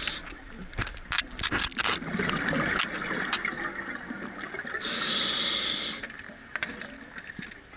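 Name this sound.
scuba regulator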